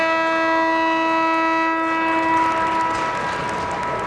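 Ice-hockey arena horn sounding one long steady blast of about three seconds, cutting in suddenly over the crowd noise, typical of the horn that ends a period.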